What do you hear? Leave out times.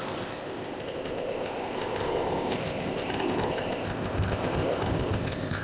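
American V8 drag car doing a burnout.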